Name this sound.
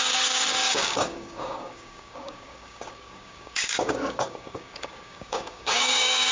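power screwdriver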